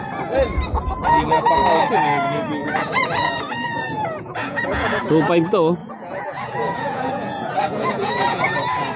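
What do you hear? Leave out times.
Gamecocks crowing over one another, with hens clucking. Several calls overlap at once throughout.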